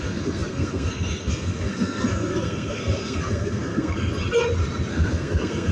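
Freight train cars, tank cars and covered hoppers, rolling past close by: a steady rumble with irregular clacking of steel wheels on the rails, and a brief squeak about two-thirds of the way in.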